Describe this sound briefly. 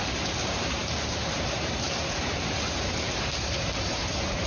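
Strong rain falling steadily on a wet tiled courtyard floor, an even hiss with many single drops ticking on the puddled tiles.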